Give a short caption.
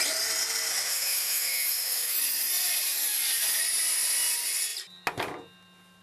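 Workshop machining of plywood. A few sharp knocks.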